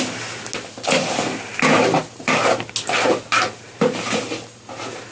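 A utensil scraping thick chocolate cake batter out of a plastic mixing bowl into a lined cake tin, in repeated strokes about two a second. There is a sharp click about half a second in and a louder knock a little after one and a half seconds in, and the scraping dies down near the end.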